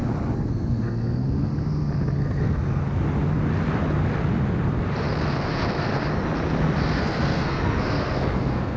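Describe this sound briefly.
Two-stroke stand-up jet ski engine running under way, its pitch stepping up several times as the rider opens the throttle, over a constant rush of wind and water spray.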